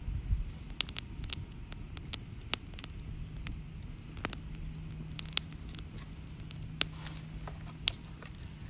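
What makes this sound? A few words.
campfire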